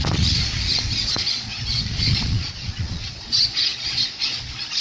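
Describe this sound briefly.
Spinning fishing reel being cranked to retrieve the line, a pulsing raspy whir, over a low irregular rumble.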